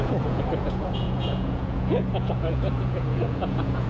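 Street ambience: a vehicle engine running with a steady low hum close by, with people talking in the background.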